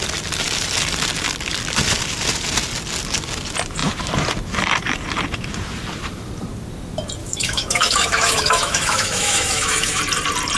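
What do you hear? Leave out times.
Plastic food packaging crinkling and rustling as it is handled.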